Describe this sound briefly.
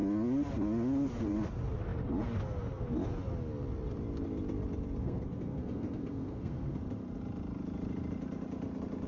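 1990 Suzuki RM125's single-cylinder two-stroke engine being ridden hard.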